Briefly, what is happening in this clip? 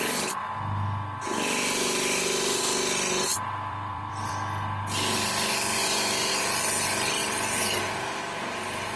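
Bench grinder motor running steadily while a steel knife blade is pressed against its paste-charged polishing wheel to polish out light scratches. Three passes of rushing, scraping rub ride over the motor hum.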